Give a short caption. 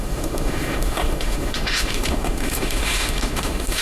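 A person biting and chewing roasted chicken meat off the bone: irregular wet mouth clicks and smacks.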